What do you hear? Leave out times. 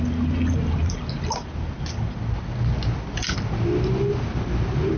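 Birds calling in the trees around the water: scattered short, high chirps.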